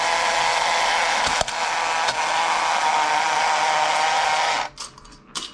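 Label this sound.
toy mechanism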